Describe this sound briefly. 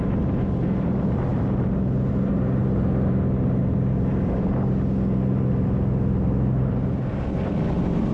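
A fishing boat's engine running steadily under way, over the rush of water along the hull.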